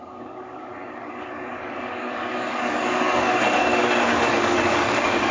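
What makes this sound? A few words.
freight train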